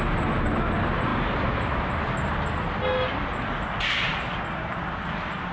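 Steady outdoor rumble with a short vehicle horn toot a little past the middle, followed about a second later by a brief hiss, the loudest sound.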